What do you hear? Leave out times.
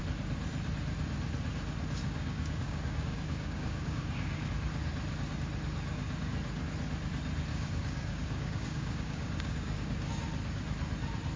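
A steady low mechanical drone with a constant hum, like a motor running nearby. A few faint, short, high chirps come through now and then.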